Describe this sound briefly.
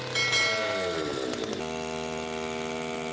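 Small two-stroke petrol outboard motor running.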